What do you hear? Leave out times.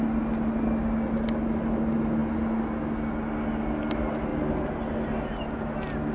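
Jet aircraft on landing approach, heard at a distance: a steady engine drone with a low hum, and a few faint ticks.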